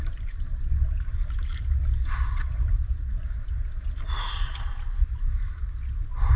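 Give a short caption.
A small boat being paddled.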